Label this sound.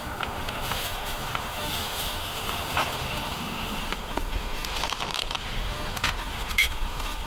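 wind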